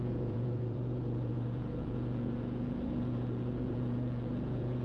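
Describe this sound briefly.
Riding lawn mower engine running steadily, a constant drone with a strong low hum.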